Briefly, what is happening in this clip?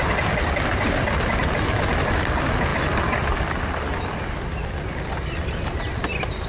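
Great crested grebe calling.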